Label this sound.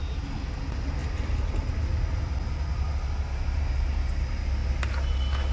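vehicle engine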